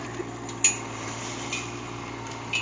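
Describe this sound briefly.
Kubota K008 mini excavator's small diesel engine running steadily while its bucket works a bush's root ball, with about three sharp metallic clinks.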